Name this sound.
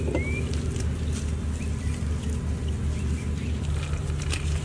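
mud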